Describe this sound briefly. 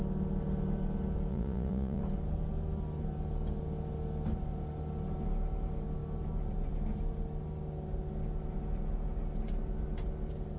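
The engine of a land-clearing machine running steadily: an even drone at constant pitch that swells a little in level now and then.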